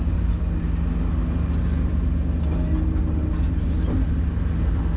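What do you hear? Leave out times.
Excavator's diesel engine running steadily under working load, heard from inside the cab, with scattered clunks and scrapes of the bucket digging into dirt and rock.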